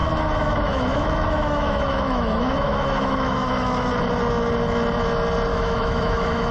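Onboard engine of a track-day vehicle, heard from a camera mounted on it, under heavy wind noise. The revs dip briefly and pick up again about one and two and a half seconds in, then hold fairly steady, sagging slightly near the end.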